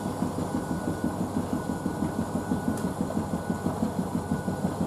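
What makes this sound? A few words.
washing machine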